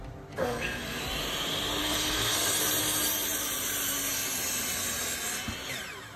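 Miter saw with a Bauer 60-tooth blade starting up about half a second in and cutting through a wooden board. Near the end it winds down with a falling whine.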